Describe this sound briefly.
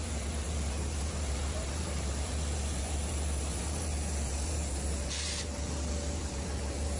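Steady airliner cabin noise while parked before departure: a constant hiss of ventilation air over a low hum, with a couple of faint brief clicks.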